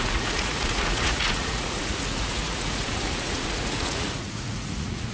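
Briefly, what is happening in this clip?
Heavy rain falling steadily.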